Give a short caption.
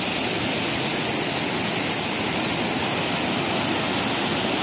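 Waterfall and the rapids below it rushing steadily: a loud, even hiss of falling and tumbling water with no break.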